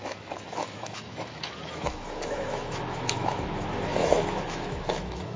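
Close-up eating sounds of someone eating with their hands: wet chewing with scattered small mouth clicks and lip smacks.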